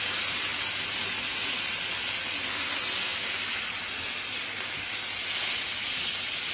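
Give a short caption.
Pieces of parboiled muru fish frying in coconut oil with curry leaves on a large flat iron tawa.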